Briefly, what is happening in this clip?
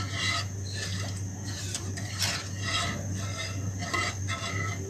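Metal wire whisk scraping and swishing against the bottom of a pan of milk mixed with cornflour and sugar, in quick, irregular strokes, as the mixture is stirred continuously over the flame so it thickens without lumps. A steady low hum runs underneath.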